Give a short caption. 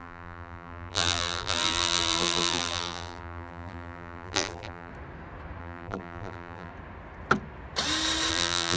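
Cordless screwdriver with a T20 Torx bit backing out the screws of a diesel fuel filter housing lid. There are four short runs of motor whine, each winding down as it stops, with light clicks of the bit and screws between runs.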